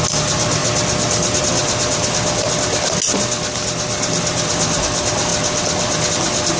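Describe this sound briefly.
A steady mechanical hum throughout.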